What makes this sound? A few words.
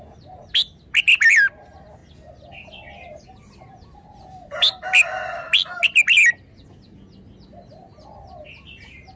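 bulbul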